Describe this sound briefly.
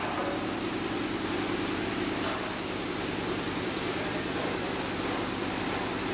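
Steady drone of running process machinery: a constant low hum under an even rushing noise.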